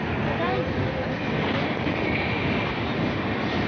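Passenger train pulling slowly out of a station, heard from an open coach door: a steady rumble of the moving coach, with one sharp click a little before halfway and faint voices from the platform.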